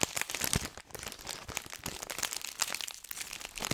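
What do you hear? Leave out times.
Plastic wrapper of a Prinzen Rolle biscuit pack crinkled and squeezed in the hands close to the microphone, making a dense, unbroken run of sharp crackles.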